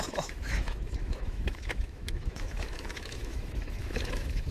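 Mountain bike rolling fast down a dirt singletrack: a heavy wind rumble on the bike-mounted microphone, tyre noise on the dirt, and scattered clacks and rattles from the bike over bumps.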